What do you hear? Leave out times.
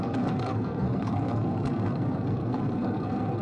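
Loud, steady city traffic noise heard from a bicycle riding alongside: car and truck engines running past, with a few short sharp clicks or knocks scattered through it.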